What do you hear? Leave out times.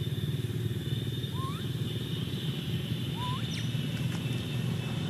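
Steady outdoor background of a low hum and a high, even drone.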